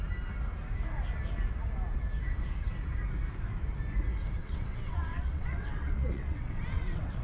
Yangpu Park - Play cards
A group of middle-aged man playing cards, Binaural recording, Zoom H6+ Soundman OKM II